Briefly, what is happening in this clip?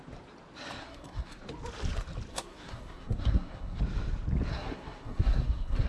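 Wind buffeting the microphone in repeated gusts, over sea water washing along the boat's hull, with scattered clicks and knocks from the rod and reel being worked.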